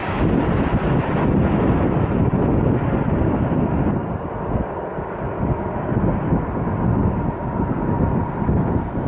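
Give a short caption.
Jet engines of an Airbus A320-family airliner whining as it flies in low on approach.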